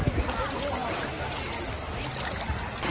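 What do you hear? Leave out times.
Swimming-pool water sloshing and moving close to the microphone, an uneven low rumble, with faint voices of people around the pool behind it.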